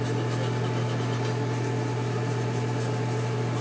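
A steady low mechanical hum with a constant buzzing pitch starts suddenly and holds unchanged.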